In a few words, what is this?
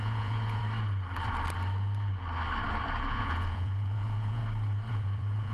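kart engine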